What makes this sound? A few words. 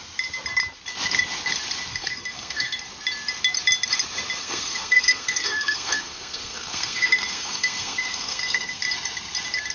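dog bell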